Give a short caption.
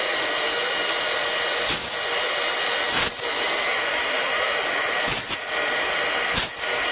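Table saw fitted with a dado stack running steadily and cutting dados into wooden hive pieces.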